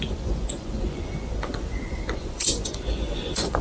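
Small plastic Lego pieces clicking as they are handled and fitted, with faint ticks and two sharper clicks about a second apart in the second half.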